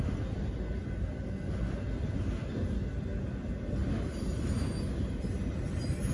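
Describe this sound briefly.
Kansas City Southern de México freight train of autorack cars rolling past close by: a steady, loud rumble and rattle of wheels on rail, with a faint high wheel squeal at times.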